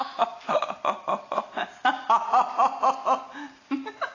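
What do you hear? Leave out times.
Amazon parrot laughing in imitation of a person.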